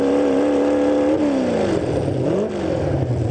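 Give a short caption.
Demolition derby car's engine running through open exhaust stacks that stick straight up through the hood, revved up and down over and over.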